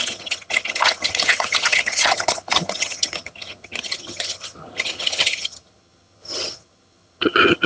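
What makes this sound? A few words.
card pack wrapper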